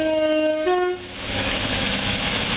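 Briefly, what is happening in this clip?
Horns of British passenger trains sounded in about six separate short blasts, several of them two notes one after the other. Between the blasts is the steady rumble of trains running through the stations.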